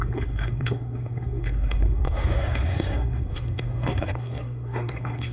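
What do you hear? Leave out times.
Close-miked chewing and biting: two children eating roasted chicken wings and rice, with small wet mouth sounds and occasional light clicks of cutlery on plates, over a steady low hum.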